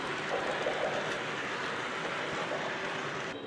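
Lionel O-gauge freight cars rolling over a model truss bridge close by: a loud, steady rushing of metal wheels on three-rail track with faint clicks. It cuts off suddenly about three and a half seconds in.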